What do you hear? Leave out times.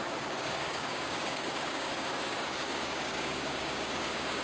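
Zoomlion tracked rice combine harvester running steadily as it cuts and threshes rice: a constant engine hum under the noise of the header and threshing machinery.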